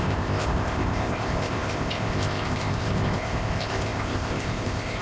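Heavy tow truck under load dragging a semi-trailer sideways across a snow-covered highway: a steady low rumble with a faint constant whine and a few scattered sharp ticks.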